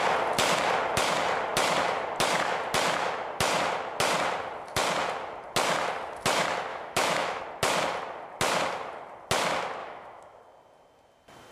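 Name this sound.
pistol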